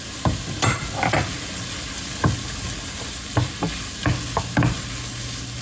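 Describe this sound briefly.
Vegetables, bacon and sausage sizzling in a stainless steel pot while a wooden spoon stirs.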